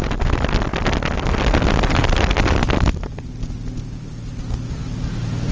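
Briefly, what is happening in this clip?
Wind buffeting the microphone and water rushing past the hull of a speed ferry under way.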